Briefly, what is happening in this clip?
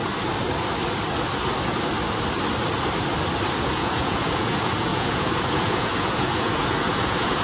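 Steady rush of a waterfall pouring over rocks into a pool.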